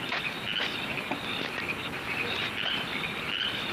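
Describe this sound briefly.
Crickets chirping in a steady, evenly pulsed rhythm.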